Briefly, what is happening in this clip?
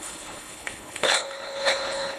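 Handling noise on an electric guitar: a thump.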